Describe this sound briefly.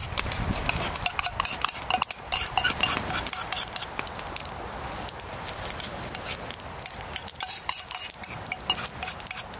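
Chopped cabbage and okonomiyaki batter sizzling in a cast iron skillet over a wood fire, with a utensil stirring and scraping in the pan and the fire crackling beneath.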